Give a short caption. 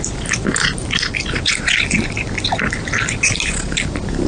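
A cat eating soft food off a spoon held to its mouth.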